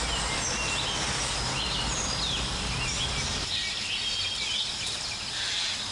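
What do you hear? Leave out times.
Woodland birdsong: several small birds chirping and trilling over a steady low rushing noise.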